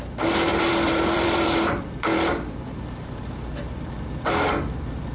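A small motor whirs with a steady pitch for about a second and a half, stops, runs again briefly, and then gives one more short burst. A few sharp mechanical clicks follow near the end.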